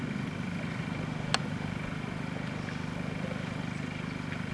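Steady low engine drone with one sharp click about one and a half seconds in.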